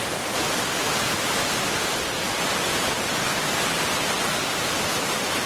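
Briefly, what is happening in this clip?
Floodwater rushing out of a sluice into the River Nene: loud, steady churning white water.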